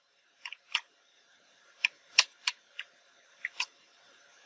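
Computer keyboard keys clicking as someone types slowly: about fifteen sharp, unevenly spaced keystrokes.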